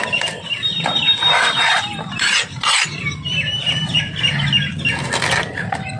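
Large curved knife chopping fish on a wooden cutting board: several sharp knocks of the blade striking the board, the loudest about a second in, with rasping scrapes of the blade between them.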